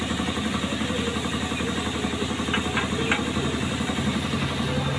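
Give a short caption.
An engine idling steadily, with a few sharp metallic clinks of a spanner working the radiator mounting bolts.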